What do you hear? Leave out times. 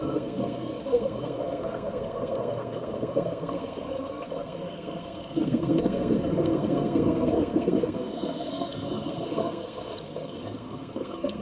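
Scuba diver breathing through a regulator underwater.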